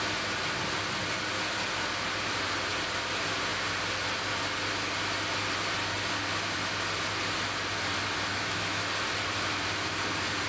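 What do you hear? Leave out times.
Sawmill band saw and its machinery running steadily: an even hiss with a low hum underneath, unchanging throughout.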